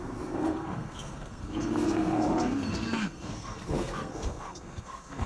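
Low, moo-like calls from a rhinoceros, the longest and loudest about one and a half seconds in, lasting over a second and dropping in pitch at the end, with faint bird chirps above. The sound cuts off abruptly near the end.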